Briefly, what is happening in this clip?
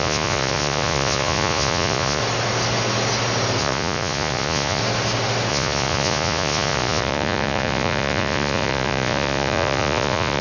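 Diesel engine of a Liebherr R962 Litronic crawler excavator running steadily, a continuous low drone.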